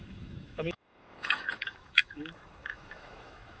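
A cast net being handled over sand: the mesh rustles and gives scattered small clicks, with one sharper click about two seconds in. The sound drops out abruptly about a second in.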